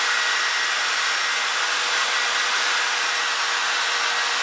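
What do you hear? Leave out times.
Corded handheld rotary tool with a small abrasive pad, running at high speed against the cast-iron deck of a Chrysler 440 block: a steady high whine with a scouring hiss, cleaning the deck surface for the heads.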